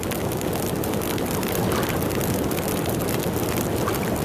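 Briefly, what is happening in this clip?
Wood fire in a fireplace crackling: a dense run of small pops and snaps over a steady hiss, swelling a little at times.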